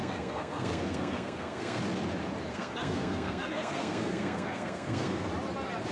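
Street crowd chatter from many voices over a steady low rumble.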